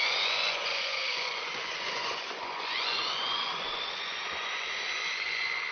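High-speed RC car's electric motor whining as the car accelerates down the road: a high whine that climbs sharply at the start and again about two and a half seconds in, then holds steady.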